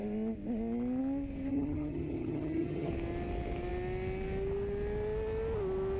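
BMW S1000RR's inline-four engine pulling hard under full throttle in second gear to lift the front wheel into a wheelie. The engine note climbs steadily for about five seconds, then dips slightly near the end, with wind rushing past the helmet microphone.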